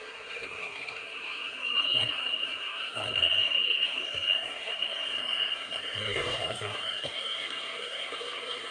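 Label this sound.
hand mixer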